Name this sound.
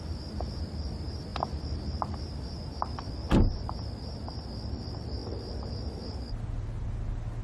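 car, crickets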